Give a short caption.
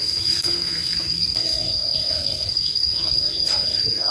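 A steady, high-pitched insect drone runs throughout.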